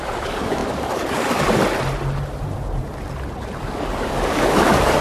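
Ocean waves washing in: two swells of surf that rise and fall away, the first about two seconds in, the second near the end.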